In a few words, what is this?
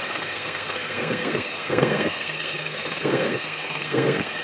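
drill press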